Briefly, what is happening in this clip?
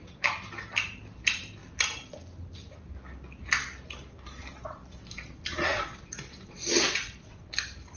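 Wet chewing and lip-smacking of a person eating rice by hand.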